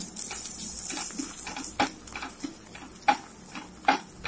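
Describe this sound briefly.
Spatula knocking and scraping irregularly against a nonstick frying pan while stirring curry leaves and chillies frying in oil.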